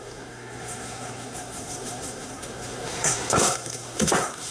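Stainless steel mixing bowl knocking and scraping as a pork roast is turned in it during seasoning: three short bumps in the last two seconds.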